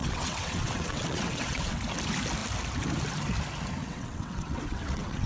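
Wind rumbling on the microphone over sea water splashing and lapping at the boat's side, where a hooked bluenose is being brought up at the surface.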